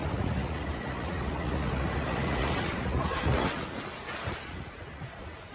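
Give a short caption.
Typhoon winds and driving rain rushing in strong gusts that buffet the phone's microphone.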